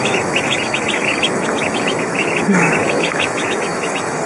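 A brood of one-week-old Khaki Campbell ducklings peeping softly, a constant run of quick, short high peeps, with one brief louder sound about two and a half seconds in.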